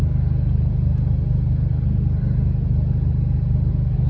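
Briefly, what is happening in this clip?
Steady low drone of a car's engine heard inside the cabin: an even hum that never changes pitch.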